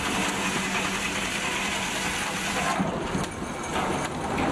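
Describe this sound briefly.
Circular sawmill running, its large blade sawing boards off a log on the carriage, with a loud, steady mechanical noise.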